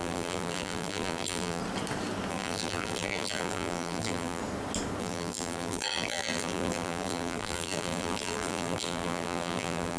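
Metal fork and knife clinking and scraping against a ceramic plate while cutting through toast and poached egg, in scattered sharp taps with the loudest cluster of clinks about six seconds in.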